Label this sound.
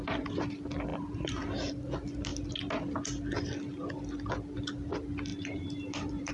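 chewing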